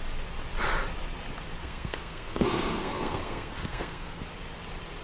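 A person breathing audibly: a soft breath about a second in and a longer, louder breath in the middle, with faint light clicks between them.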